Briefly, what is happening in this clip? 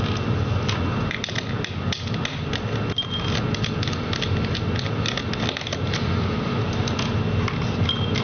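Small screwdriver turning out the laptop's battery screws, and the battery being lifted out: many light clicks and ticks of the metal tool on screws and plastic and metal parts, over a steady low hum.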